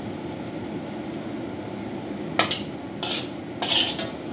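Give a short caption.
A metal spatula scraping and clinking against a wok and a ceramic bowl as a braised dish is scooped out, in short separate strokes.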